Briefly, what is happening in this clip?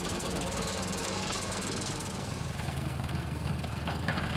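Tractor's diesel engine running steadily under load, driving a Shelbourne Reynolds Powerspread Pro manure spreader while it spreads manure.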